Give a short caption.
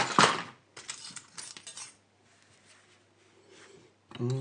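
Light metal clicks, clinks and scrapes as a brass Schlage Everest lock cylinder is handled and taken apart with small tools.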